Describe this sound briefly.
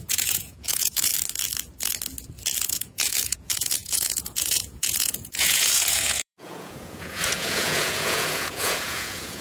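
Slime being handled in three short clips.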